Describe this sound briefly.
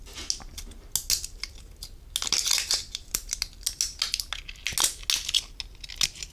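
Plastic shrink wrap being cut and torn off a pair of small drone batteries: a run of short, high tearing and crinkling rasps with sharp clicks in between.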